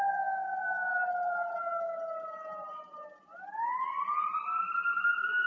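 Fire brigade siren wailing as a fire alarm call-out: its pitch falls slowly for about three seconds, breaks off briefly, then winds back up and holds high.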